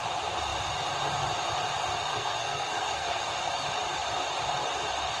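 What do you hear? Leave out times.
Hot air gun running steadily, its fan and blowing air making an even hiss as it melts the tip of a hot-glue stick.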